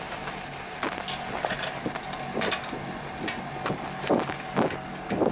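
Scattered light clicks and knocks of hand tools against the metal frame of a flat knitting machine as the screws of its side support are tightened, over a faint steady hum.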